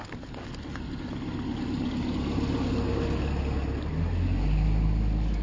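Motorboat engine running at low speed and growing louder, its note dropping to a deeper rumble about four seconds in.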